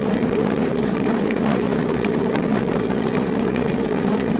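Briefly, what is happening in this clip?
Riding noise from a camera mounted on a 29-inch mountain bike rolling fast on asphalt. There is a loud, steady droning hum with rumble, and scattered rattling clicks from the bike and camera mount.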